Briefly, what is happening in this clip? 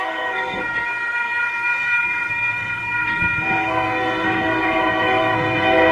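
Union Pacific freight locomotive's multi-chime air horn sounding one long, steady chord as the train approaches.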